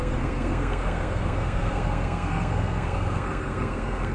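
Tractor engine running steadily at working revs, heard from inside the cab while the tractor drives a rotary tedder turning cut grass: an even, low drone with no changes.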